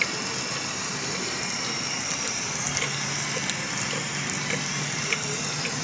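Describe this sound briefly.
Water spraying from a Thomas the Tank Engine toy lawn sprinkler onto grass: a steady hiss of spray with many small ticks of falling drops.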